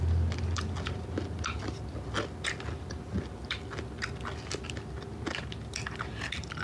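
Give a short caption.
A person chewing crunchy food close to the microphone.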